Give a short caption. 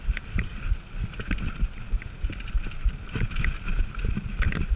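Mountain bike riding along a dirt forest trail: a steady low rumble from the tyres and the moving air, broken by frequent irregular knocks and rattles as the bike goes over bumps.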